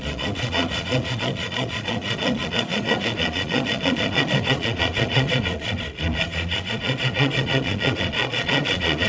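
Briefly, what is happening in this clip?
Tajima Japanese-style handsaw cutting across a thin plywood board, with steady, rapid back-and-forth rasping strokes and no pause.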